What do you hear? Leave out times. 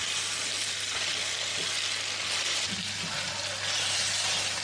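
Two whole flour-dusted flounder frying in hot oil in a non-stick pan.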